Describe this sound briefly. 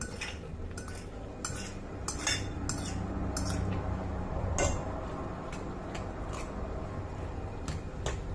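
A fork stirring grated courgette batter in a bowl, with scattered clinks of metal on the bowl.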